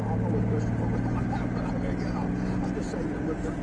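Vehicle engine and road noise heard from inside the cabin while driving, a steady low drone that eases off near the end.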